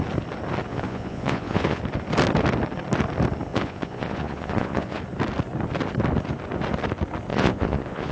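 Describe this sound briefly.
Wind buffeting the microphone held out of a moving railway carriage window, over the steady rumble of the train running on the track, with a few brief knocks.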